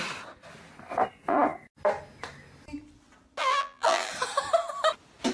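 A person farting, amid bursts of laughter; a run of separate short sounds, one a brief steady low toot about three seconds in.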